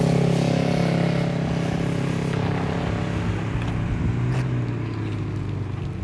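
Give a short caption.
Motor vehicle going by.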